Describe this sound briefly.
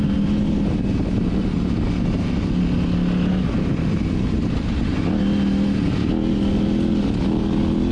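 KTM 790 Adventure R's parallel-twin engine, breathing through an Arrow titanium slip-on exhaust, running at speed on a dirt road over a steady rush of wind noise.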